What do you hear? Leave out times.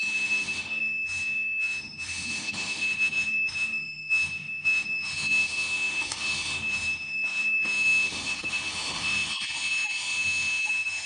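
Piezo alarm buzzer of a robot-car alarm clock sounding one continuous high tone, with brief breaks, over the running of its DC gear motors driving at full speed.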